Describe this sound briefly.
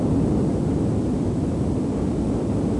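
Steady low rumbling roar of a basalt lava fountain erupting on Heimaey, the gas-driven fountain throwing up molten lava and ash.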